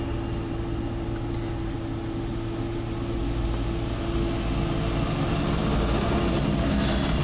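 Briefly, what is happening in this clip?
2010 Jeep Wrangler JK's 3.8-litre V6 idling steadily on new spark plugs, running smoothly with no misfire.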